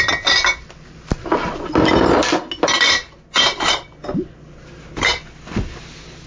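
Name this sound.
glass jars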